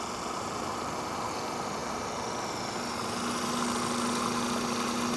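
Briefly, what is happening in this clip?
Food processor motor running steadily, blending garlic, lemon juice and oil into a thickening toum emulsion.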